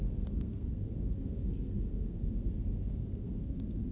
Lithuania, Nemeiksciai, dark grass - dark grass
microphones in dried grass and the sound of roaring waters...
5 April 2012